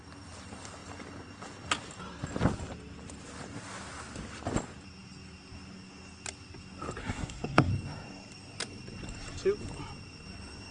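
Aluminium poles and leg fittings of a fabric camping cot clicking and knocking as the frame is put together, with the cloth rustling under handling. A steady high tone comes in about halfway.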